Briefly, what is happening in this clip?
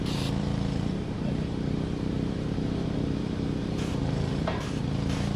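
Skid steer engine idling steadily.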